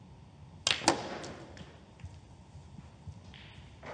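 Two sharp clicks of snooker balls about a fifth of a second apart, each with a short ring.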